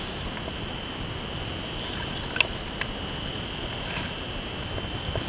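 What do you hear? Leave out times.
Spinning reel and rod being worked slowly while a heavy lake trout is on the line: quiet reel winding with scattered light clicks and ticks, over a steady high-pitched whine.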